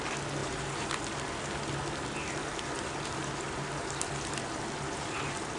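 Hot oil in a large kadai sizzling and bubbling around frying tomato pieces, a steady crackling hiss, with a steady low hum underneath.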